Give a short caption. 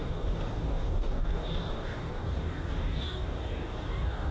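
Outdoor field ambience: a steady low rumble with a few short, falling chirps.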